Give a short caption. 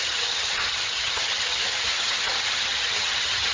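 Three or four spoonfuls of water added to melted, browned sugar in hot oil in a frying pan.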